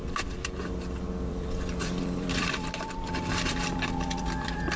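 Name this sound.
food packaging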